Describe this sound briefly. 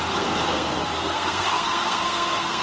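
Firewood processor running with a steady, even hum.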